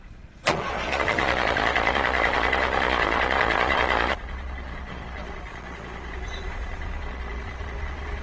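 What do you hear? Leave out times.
Recorded truck engine sound.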